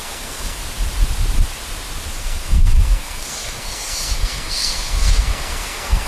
Willy-Brandt-Ring, Worms, Deutschland - Jüdischer Friedhof Heiliger Sand, Worms
Größter jüd. Freidhof in Europa. Zuggeräusche, Wind, Vogelstimmen.